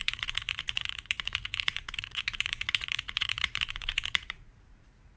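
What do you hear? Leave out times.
Fast typing on a GHS.RAR mechanical keyboard with lubed Gateron Oil King linear switches on a POM plate and GMK Hammerhead keycaps: a rapid, continuous stream of keystrokes.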